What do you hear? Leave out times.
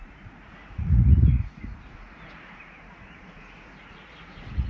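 Wind buffeting the microphone in gusts: low rumbles come and go.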